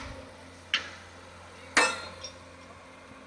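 Sharp metallic clanks of steel striking steel railway track. There are three irregular strikes about a second apart, and the third is the loudest, ringing briefly.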